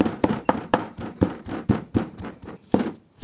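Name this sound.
knife chopping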